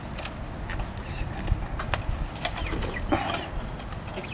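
Scattered soft clicks and knocks over a low background, with a short faint bird call about three seconds in.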